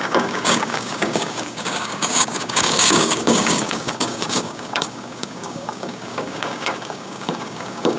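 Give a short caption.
Rain pattering.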